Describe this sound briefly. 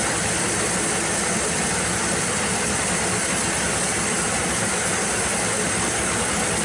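Log band sawmill running under load, its blade sawing lengthwise through a bayur (Pterospermum javanicum) log. A steady hiss of the cut sits over the continuous drone of the mill's drive.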